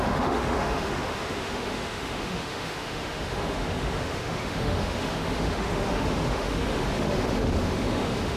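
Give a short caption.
Thunderstorm: steady rain hiss.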